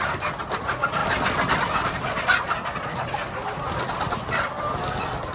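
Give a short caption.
A flock of chickens clucking together, a dense steady chatter of many overlapping calls.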